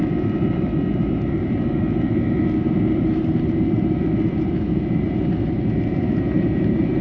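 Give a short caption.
Boeing 737-800's CFM56-7B turbofan engines running at low power while taxiing, heard inside the cabin over the wing: a steady low drone with faint constant whining tones above it.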